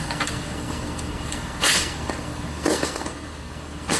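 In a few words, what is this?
RC bulldozer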